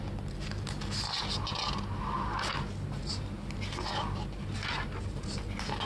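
Pages of a small pocket Bible being turned by hand: several faint paper rustles and flicks, with a soft click about half a second in.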